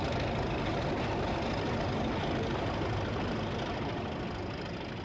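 Sound-fitted model locomotive playing a steady idling-engine sound, gradually fading out.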